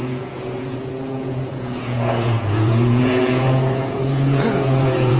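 Small aircraft's engine running in a steep dive, a steady drone whose pitch wavers up and down.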